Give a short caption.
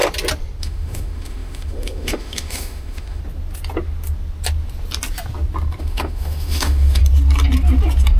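Irregular clicks and taps as a finger works the dashboard touchscreen and controls in a Volvo FH truck cab, over a low rumble.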